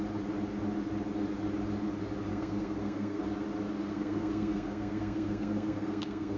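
A steady mechanical hum made of several low steady tones over a light hiss, like a fan or appliance running, with a couple of faint ticks near the middle.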